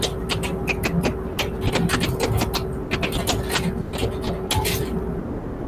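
Typing on a computer keyboard: a quick, irregular run of light clicks that stops about five seconds in, over a faint steady hum.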